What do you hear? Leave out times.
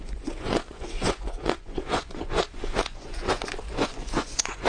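Close-miked mouth crunching and chewing of shaved ice dusted with matcha powder.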